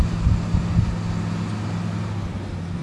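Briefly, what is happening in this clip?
Hydroseeding truck driving on the road.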